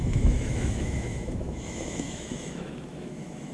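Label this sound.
wind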